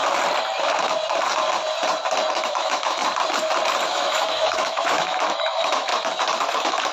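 Several battery-powered light-up toy stunt cars driving and tumbling, with a fast, continuous clatter of hard plastic wheels on the tray and against small plastic balls, over a steady whine.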